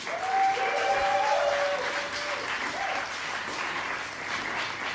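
Audience applauding and cheering. A long held shout from one voice rises over the clapping for about two seconds, starting about half a second in.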